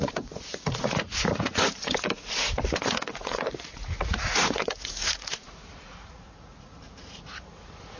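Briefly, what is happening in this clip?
Car tyre rolling over and crushing crunchy objects, with the engine running.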